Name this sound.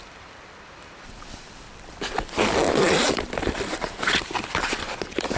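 twig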